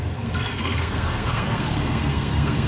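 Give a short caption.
Steel masonry trowels scraping and spreading wet cement, in a few short rasping strokes, over a steady low rumble.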